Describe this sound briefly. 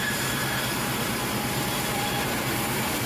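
Large sawmill band saw running steadily and cutting lengthwise through timber planks as they are fed through, a continuous mix of machine running and blade-in-wood noise.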